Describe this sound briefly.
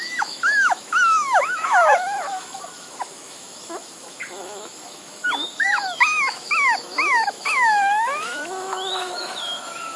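Young puppies whimpering and crying, short high-pitched whining calls that rise and fall, in bouts with short lulls between.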